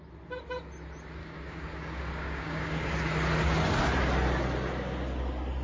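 A 1966 MG Midget's four-cylinder engine and tyres as the car drives past, growing louder to a peak about four seconds in and then easing off as it pulls away. Two short horn toots sound just under a second in.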